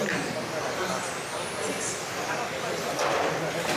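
Electric 1:10-scale RC touring cars racing around an indoor hall track: a thin high motor whine rises and falls as cars pass, over the echoing chatter of voices in the hall. A louder rushing burst comes about three seconds in.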